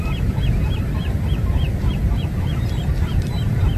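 A bird calling a long run of short, repeated, upslurred notes, about three a second, over a low steady rumble.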